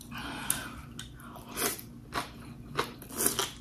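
A person eating chewy cold noodles with leafy greens: chewing and slurping, heard as a run of short mouth clicks that come closer together near the end.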